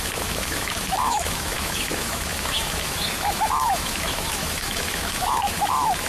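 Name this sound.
animal call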